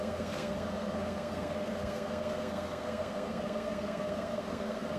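Steady hum of running workshop equipment at an even level, with a constant mid-pitched tone over a low hum and a few faint ticks.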